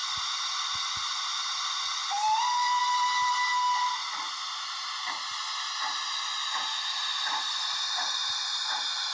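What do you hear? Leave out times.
Sound decoder of a Dapol Terrier model steam locomotive playing a steady steam hiss through its small speaker.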